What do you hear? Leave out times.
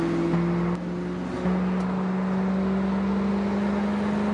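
2002 Camaro SS's LS1 V8 pulling on the highway, with wind and road noise in the open convertible cabin.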